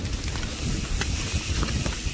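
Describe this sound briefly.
Mountain bike riding down a dirt singletrack, heard from on the bike.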